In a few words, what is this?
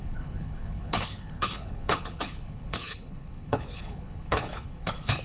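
spoon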